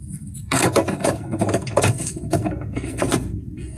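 Plastic diffuser cover of a Wagon R's roof cabin light being handled and fitted onto its plastic housing: an irregular run of small clicks and taps starting about a second in.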